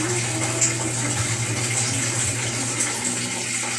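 Steady running water, like a tap or shower left running, with a low steady hum under it.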